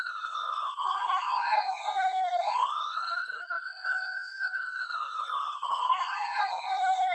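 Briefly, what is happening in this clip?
Police siren wailing.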